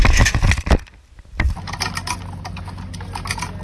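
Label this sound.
motorcycle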